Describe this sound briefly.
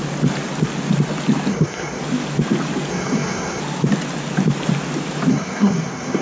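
Small waves slapping against the hull of a fishing boat.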